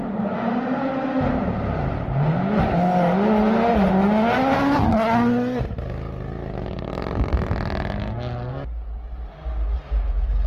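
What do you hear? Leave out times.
Toyota Yaris rally car's turbocharged four-cylinder engine revving hard through the gears, its pitch climbing and dropping with each shift.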